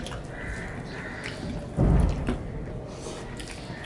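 Wet eating sounds: fingers squishing rice and curry on the plate, with chewing and lip smacks heard as scattered small clicks. A louder dull thump comes about two seconds in.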